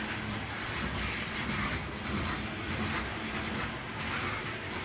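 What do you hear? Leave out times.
Loaded coal hopper cars of a freight train rolling past, a steady rumble of steel wheels on rail with scattered clicks and clanks.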